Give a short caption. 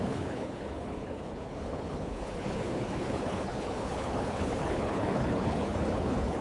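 Ocean surf: waves breaking in a steady wash, with wind buffeting the microphone.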